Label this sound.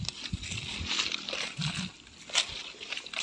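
leaf rustling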